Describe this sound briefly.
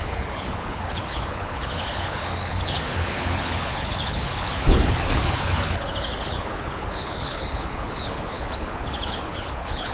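Garden ambience: small birds chirping in short repeated trills over a steady low rumble of wind and distant traffic.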